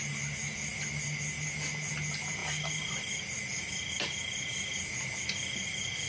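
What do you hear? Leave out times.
Insects trilling steadily in the background.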